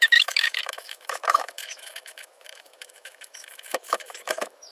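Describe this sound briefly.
Fabric scissors cutting through a double layer of hemp cotton fleece.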